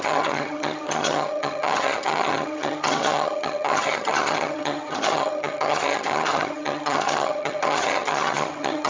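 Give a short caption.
Silhouette Portrait cutting machine cutting a sheet of stickers: its motors whirr in short stop-start strokes as the blade carriage and rollers move, with frequent small clicks.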